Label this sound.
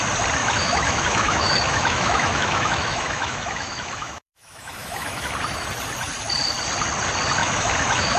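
running water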